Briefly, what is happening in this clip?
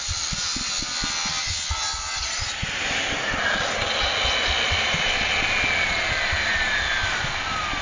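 Angle grinder working on steel, a loud, steady rasping hiss that starts abruptly.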